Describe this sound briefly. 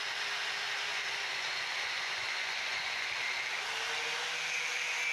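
Electric angle grinder spinning a CD in place of a cutting disc, grinding into a coconut's husk and shell. The motor's whine sags as the disc is pressed in and rises when it is eased off.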